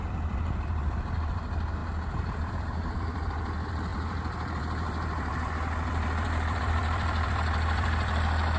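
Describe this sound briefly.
1990 Blue Bird TC2000 school bus engine idling steadily with a low hum.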